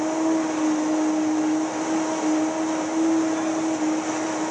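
Countertop blender running steadily at high speed, blending leafy greens, avocado and water into a green smoothie: a steady motor tone over a loud whooshing rush.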